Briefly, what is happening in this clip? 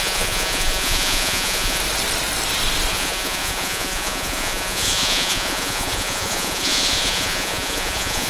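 Takoyaki batter sizzling in hot oil on the Teflon plate of a gas takoyaki machine.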